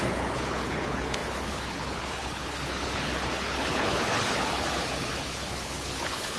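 Surf washing onto a sandy beach: a steady rushing noise that swells near the start and again around three and a half to four and a half seconds in.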